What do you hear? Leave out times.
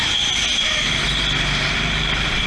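Go-kart engine running at racing speed, heard from on board the kart, its pitch rising and falling as it accelerates and slows through the corners.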